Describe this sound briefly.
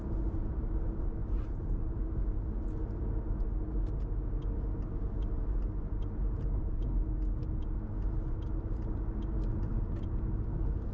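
A car driving, with a steady low rumble of road and engine noise and a constant hum.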